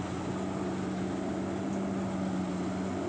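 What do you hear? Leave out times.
Caterpillar 330B hydraulic excavator's diesel engine running steadily under load as the demolition grapple works a brick wall.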